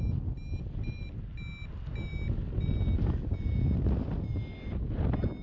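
Paragliding variometer beeping its climb tone, the short beeps growing sparser and dropping in pitch until they stop about five and a half seconds in: the lift is weakening. Wind rushes over the microphone throughout.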